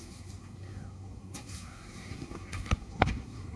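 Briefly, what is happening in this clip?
Handling noise on a smartphone: fingers rubbing and tapping on the phone close to its microphone.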